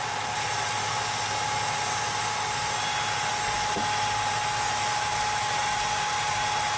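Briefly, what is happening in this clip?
8mm film projector running: a steady mechanical whir with a constant tone held through it.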